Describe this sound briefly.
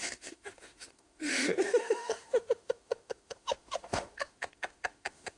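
A man's comic wordless vocal noise: a short breathy hiss.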